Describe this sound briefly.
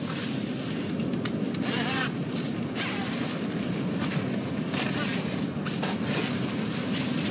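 Steady wind rumbling on the microphone, with intermittent rustling.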